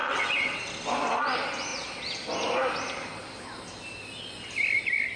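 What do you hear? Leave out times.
Bird calls, most likely the great hornbill.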